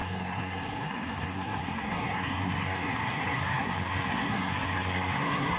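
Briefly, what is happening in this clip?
Rice combine harvester running, a steady engine hum with a rushing machine noise on top.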